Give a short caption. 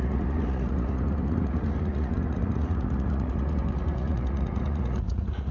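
ATV engine running steadily.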